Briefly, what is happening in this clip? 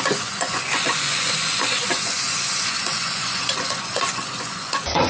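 Sliced onions, green peppers and tomatoes sizzling as they fry in oil in a pot, stirred with a metal spoon that clicks and scrapes against the pot many times.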